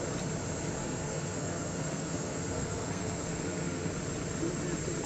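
Steady low hum of an engine idling, unbroken throughout.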